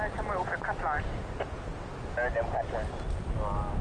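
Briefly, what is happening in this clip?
Low, indistinct human voices talking in short snatches, over a faint steady low rumble.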